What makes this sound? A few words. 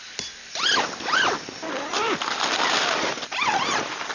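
hammer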